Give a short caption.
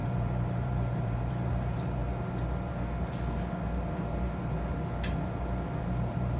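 A steady low electrical hum, with a few faint short clicks and smacks from chewing scattered through it.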